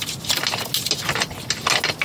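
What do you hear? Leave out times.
Light, irregular metallic clicks and clinks of a 3/8 Allen key working in the anode bolt as a new trim anode is hand-tightened onto a Mercruiser outdrive.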